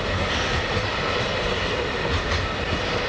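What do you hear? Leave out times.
JR Freight container train of Koki flat wagons rolling past at steady speed, wheels clacking over the rail joints.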